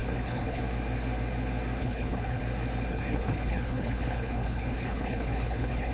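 Steady low hum and hiss of room background noise, with one faint tap about three seconds in.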